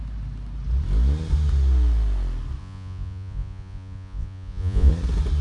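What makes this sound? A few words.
car exhaust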